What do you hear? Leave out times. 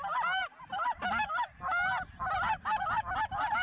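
A huge flock of geese calling overhead: a dense, unbroken chorus of many overlapping high honks and yelps.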